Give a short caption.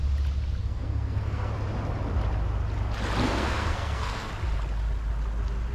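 Small waves washing up a beach, the hiss swelling several times as each wave comes in, over a steady low rumble of wind on the microphone.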